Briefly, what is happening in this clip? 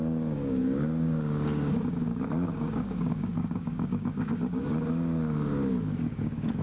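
Ford RS200 Group B rally car's turbocharged four-cylinder engine being revved over and over.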